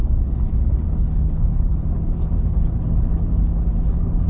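Steady road and wind rumble from a vehicle driving at speed, with a constant engine hum underneath.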